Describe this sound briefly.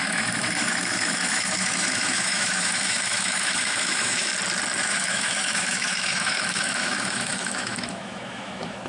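HO-scale Athearn Blue Box SW1500 model switcher running with a string of loaded coal hoppers: a mechanical whir of motor and gears with rapid clicking from the wheels on the track.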